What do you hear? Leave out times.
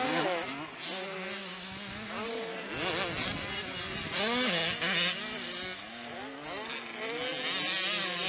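Motocross dirt bike engines racing, revving up and down over and over as the riders work the throttle. At times two engines overlap with different pitches.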